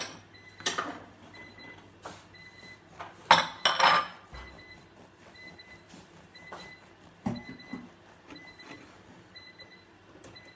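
Knife sawing through a soft white loaf on a wooden cutting board, in a few separate rasping strokes with the crust crunching. The loudest pair of strokes comes about three and a half seconds in.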